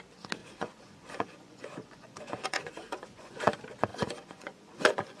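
Handling noise from a handheld phone being moved and adjusted: scattered, irregular clicks and knocks that come more often and louder towards the end.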